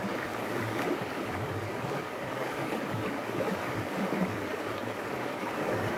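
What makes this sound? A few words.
stream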